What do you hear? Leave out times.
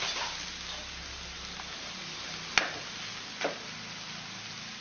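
Noodles sizzling in a hot steel wok as they are stir-fried and tossed with a metal skimmer ladle and spoon.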